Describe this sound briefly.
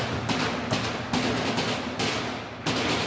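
Percussion ensemble drumming on trash cans with drumsticks: a dense, fast clatter of sharp strikes with regular louder accents.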